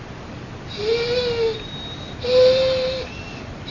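German Shepherd whining softly through her nose: two drawn-out whines at a steady pitch, with a third beginning at the end. The owner takes the whining as crying for pizza she has been teased with.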